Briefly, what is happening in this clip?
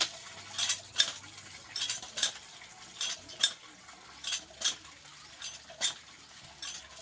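Cast-iron hand-lever well pump being worked.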